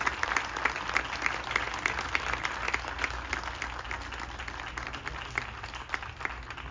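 Audience applauding, the clapping gradually thinning and fading toward the end.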